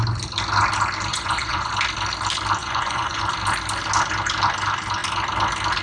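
DiluCult gravimetric diluter dispensing buffer into a sample bag of tomato slices: a faint, steady trickle of liquid with a low hum beneath it and a few small ticks.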